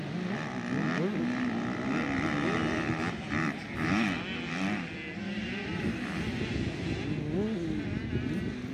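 Motocross bike engine revving up and down repeatedly as the rider works the throttle, the pitch rising and falling every second or so.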